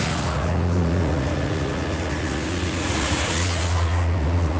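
Race-escort motorcycles riding past close by, their engines running steadily. The engine note drops as one goes by in the first second, and again near the end.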